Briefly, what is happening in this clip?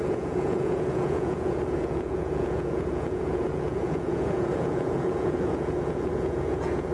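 Airliner cabin noise in cruise: a steady drone of jet engines and airflow with a constant hum over a low rumble.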